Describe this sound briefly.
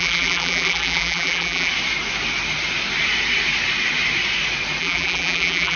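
Rotary bottled-water filling and capping machine running: a steady mechanical whir with a hiss.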